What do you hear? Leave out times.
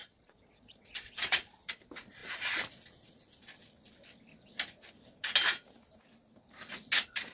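Thin steel flat bars clinking, knocking and scraping against a steel frame as they are handled and bent by hand into an arc. The knocks come irregularly.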